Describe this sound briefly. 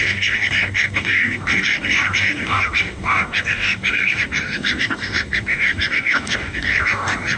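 Mallard ducks calling in dense, quick runs of short quacks.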